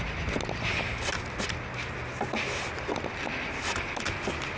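Steel wood chisel pushed by hand, cutting a hinge mortise into the edge of a wooden board: a series of irregular sharp clicks and snaps as the wood fibres and chips split off.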